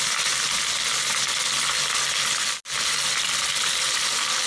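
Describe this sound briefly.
Battered chicken drumsticks deep-frying in a saucepan of oil on low heat: a steady, dense sizzle and crackle.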